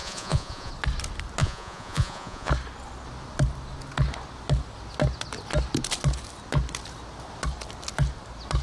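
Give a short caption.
A large, heavy Hemlock ARES bushcraft knife chopping into a green sapling.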